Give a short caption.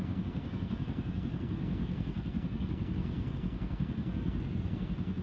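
Kawasaki Ninja 400's parallel-twin engine running steadily with little change in pitch, heard from a camera mounted on the bike.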